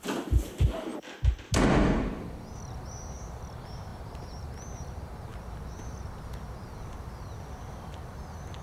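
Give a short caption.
Knuckles knocking on a wooden door.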